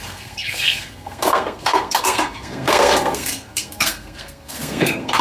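Dishes and cutlery clattering as they are dried and put away: plates and utensils clinking and knocking together in irregular clatters, the loudest about two and a half seconds in.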